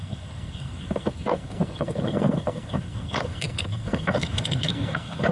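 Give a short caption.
Metal hydraulic hose fittings and an adjustable wrench clinking and knocking on a ribbed truck tailgate liner, in irregular taps and clicks with a couple of busier clusters, as the hose adapters are unscrewed, taped and tightened back on.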